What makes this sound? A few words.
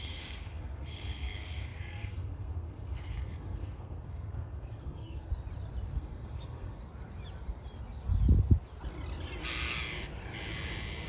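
parakeet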